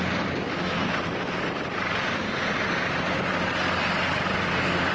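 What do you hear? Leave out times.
Large helicopter running on the ground with its main and tail rotors turning: a steady, loud turbine and rotor noise with no change in pitch.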